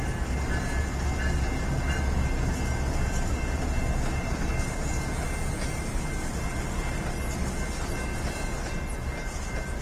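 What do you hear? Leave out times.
Canadian Pacific freight train rolling through a level crossing.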